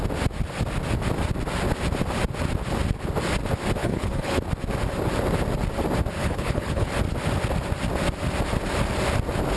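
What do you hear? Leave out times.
Steady wind buffeting on the microphone of a Honda CBR sportbike cruising at highway speed, over the motorcycle's engine and tyre noise, which come through as a faint steady hum.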